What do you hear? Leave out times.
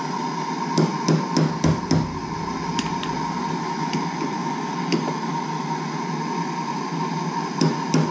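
Gas torch hissing steadily as it heats a copper water pipe, broken by five short runs of quick, sharp metal taps.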